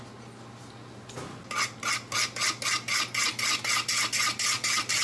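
A whisk beating batter in a mixing bowl, with quick, even rhythmic strokes at about five a second. The strokes start a little under two seconds in, as liquid is drizzled into the batter.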